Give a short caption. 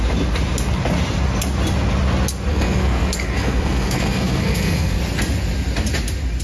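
GE B40-8 diesel locomotive running past, its 16-cylinder engine's low rumble growing louder as it nears.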